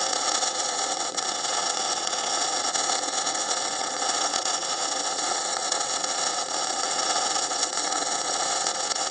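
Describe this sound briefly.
MIG welding arc from a MIG 250 IGBT inverter welder running on CO2 shielding gas, laying a steady bead on a steel T-joint.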